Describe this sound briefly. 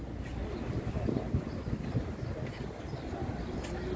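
Wind rumbling on the microphone, with faint voices of people talking in the background.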